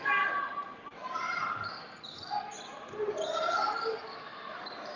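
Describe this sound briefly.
Basketball game play on a hardwood gym floor: a basketball bouncing in irregular knocks, with players and spectators calling out in the hall.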